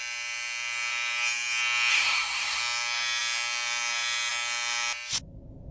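A steady electric buzz, dense with high overtones, that stops abruptly about four and a half seconds in. It gives way to a low rumble of room noise.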